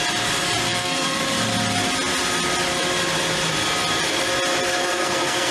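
iRobot Roomba 618 robot vacuum running on a hard laminate floor: a steady whir of its vacuum motor and brushes, with a faint whine over it.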